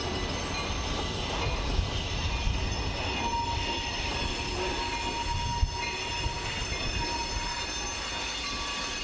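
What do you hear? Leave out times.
Two EMD diesel locomotives, Escanaba & Lake Superior SD40-2 503 leading GP38 402, running light as they approach and pass close by: a steady engine rumble with high, steady wheel-on-rail squeal over it.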